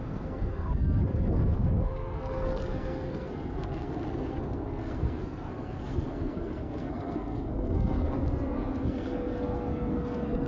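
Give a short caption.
Wind buffeting the microphone over small waves lapping at a sandy shoreline, with a few louder gusts and a faint distant engine drone.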